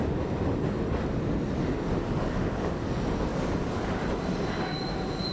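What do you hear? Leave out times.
Vintage NYC subway train of R17, R33 and R36 cars running on elevated steel track with a steady rumble and clatter.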